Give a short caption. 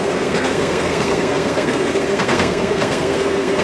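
Railroad motorcar (speeder) running along the track: a steady hum with the wheels clicking irregularly over rail joints.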